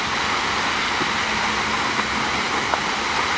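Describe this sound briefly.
Steady rushing background noise.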